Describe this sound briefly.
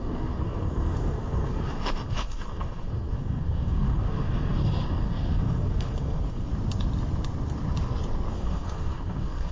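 Mountain bike ridden over a dirt trail: a steady, loud low rumble of wind buffeting the microphone and tyres rolling over the dirt, with scattered clicks and rattles from the bike and the ground.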